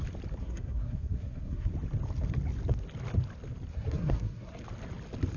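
Wind gusting over the microphone, with choppy water lapping and slapping against a kayak hull.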